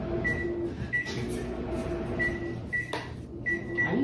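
Microwave oven being operated: several short, high beeps at uneven intervals over a low steady hum, with a sharp click about three seconds in.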